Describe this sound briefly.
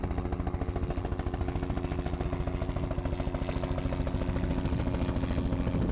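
Bell 206 L4T TwinRanger helicopter approaching to land: a fast rotor beat over a steady twin-turbine hum. It grows louder as the helicopter comes overhead.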